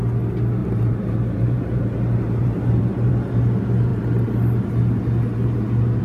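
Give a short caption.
Wall-mounted air conditioner running in a small trailer, a steady low hum.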